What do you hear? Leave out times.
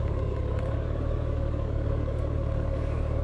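Large touring motorcycle engine idling steadily while the bike stands at a junction.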